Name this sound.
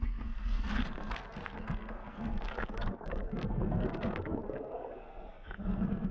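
diver breathing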